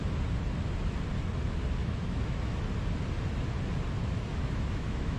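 Fast whitewater river rushing steadily over rocks, an even roar with no breaks.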